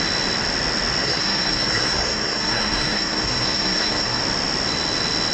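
Crickets singing in a steady high chorus, with an even hiss from the trail camera's microphone.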